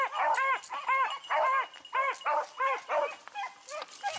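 Beagle baying while trailing a rabbit by scent: a rapid run of short barks that rise and fall in pitch, about two or three a second, thinning out and getting quieter near the end.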